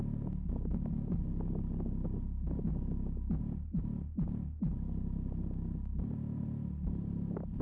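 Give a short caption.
Logitech Z333 subwoofer playing a bass test at high volume.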